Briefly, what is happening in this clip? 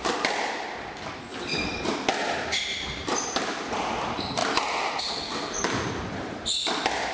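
Squash rally.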